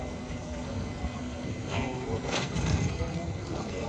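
Truck-mounted crane's engine running with a low rumble while it lifts an overturned minibus, a steady hum over roughly the first half, and a few sharp knocks a little past halfway; voices talking in the background.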